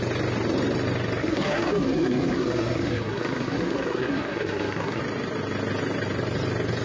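Tractor diesel engine running steadily, with a brief louder swell about one and a half seconds in.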